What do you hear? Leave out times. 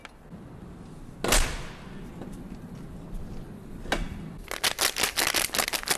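Plastic being crinkled and popped.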